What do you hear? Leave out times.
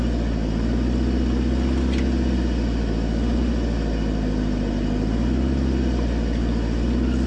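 A 4x4's engine running as the vehicle drives slowly along a rough dirt track, heard from a camera on its bonnet.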